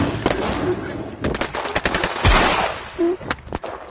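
Rapid gunfire: a fast run of many shots in close bursts, with the loudest shot about two and a half seconds in.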